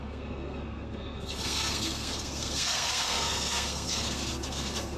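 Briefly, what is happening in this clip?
CAT 730C articulated dump truck's diesel engine running steadily, heard from inside the cab.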